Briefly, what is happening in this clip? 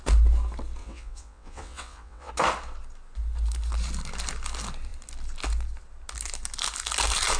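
Foil trading-card packs and plastic wrapping crinkling as a box of Upper Deck hockey card packs is unpacked and a pack is torn open.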